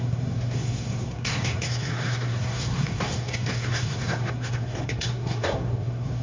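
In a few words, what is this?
spatula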